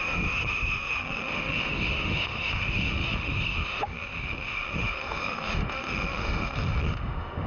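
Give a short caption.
Wind buffeting the microphone, over a steady high whine from a fly reel while a hooked false albacore is fought on the rod.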